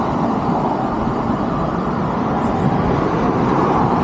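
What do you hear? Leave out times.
Steady rumble of distant road traffic.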